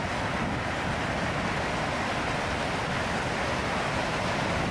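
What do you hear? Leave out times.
Tsunami floodwater rushing and churning through streets and around houses: a loud, steady rush of water.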